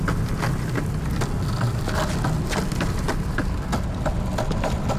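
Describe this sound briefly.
Longboard's urethane wheels rolling on a concrete sidewalk: a steady rumble with quick, regular clicks as the wheels cross the slab joints.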